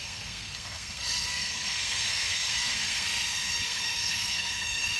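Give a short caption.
Freight train of tank cars and a covered hopper rolling past, steel wheels running on the rails. A high-pitched screech and hiss from the wheels swells and fades several times.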